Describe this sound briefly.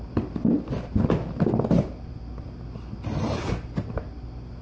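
Golden retriever chewing and tearing a cardboard cereal box.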